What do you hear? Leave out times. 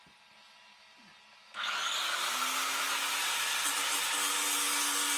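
Angle grinder skimming the face of a brake disc that an electric golf-cart motor is spinning.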